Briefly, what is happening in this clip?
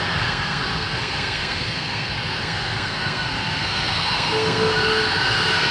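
Twin Pratt & Whitney F119 turbofan engines of an F-22 Raptor running at low taxi power.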